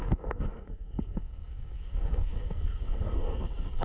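Wind buffeting the camera microphone: a loud, uneven low rumble with a few scattered knocks, breaking off briefly just before the end.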